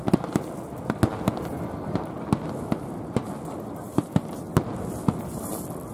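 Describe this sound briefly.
Fireworks display.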